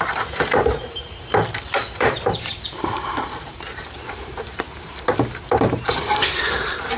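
Hands working on a router's circuit board and its wiring: a series of sharp clicks and knocks, about six, with light rustling between them.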